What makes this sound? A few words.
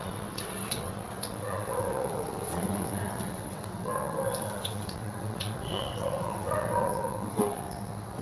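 frying mustard seeds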